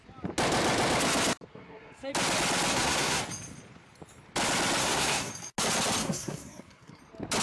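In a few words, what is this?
machine gun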